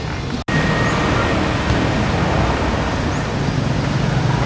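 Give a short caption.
Steady outdoor background noise: a hum of distant traffic with faint bird calls.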